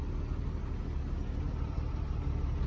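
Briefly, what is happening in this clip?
Tata truck's diesel engine running steadily under way, heard loud and low inside the cab, which sits right on top of the engine.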